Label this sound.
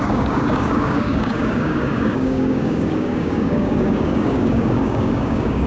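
street traffic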